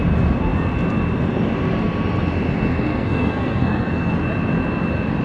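Steady engine noise from aircraft or ground equipment: a low rumble with a constant high-pitched whine over it.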